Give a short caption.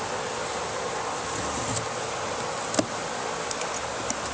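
Corrugated cardboard box being handled and its flaps opened, giving a few short knocks and scrapes.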